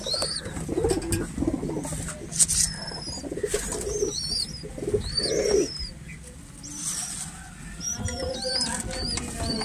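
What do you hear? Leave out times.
Domestic pigeons in a loft cooing.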